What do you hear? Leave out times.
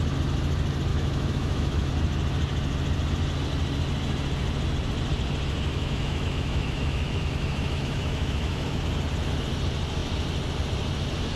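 Cabin noise of a Robinson R44 helicopter in steady flight: the piston engine and rotor make an unbroken low drone under a constant rushing noise, heard from inside the cabin.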